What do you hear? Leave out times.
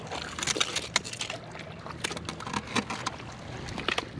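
Footsteps in rubber boots through wet mud and oyster shells: uneven squelching and crunching steps.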